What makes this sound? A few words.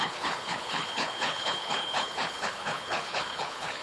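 steam locomotive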